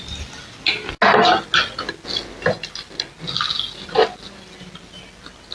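Clinks and knocks of ceramic plates and mugs being handled, a loud clatter about a second in and a few lighter knocks after.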